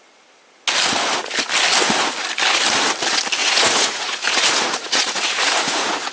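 Snowshoes crunching through snow with each walking step, close to the microphone. The crunching starts suddenly about half a second in and stops abruptly near the end.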